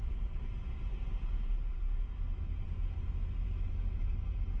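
Low, steady road and engine rumble inside the cab of a moving car, with a faint steady buzz over it.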